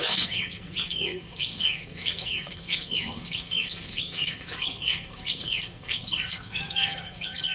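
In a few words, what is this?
pig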